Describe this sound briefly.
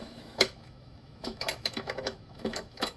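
Small hard parts being handled.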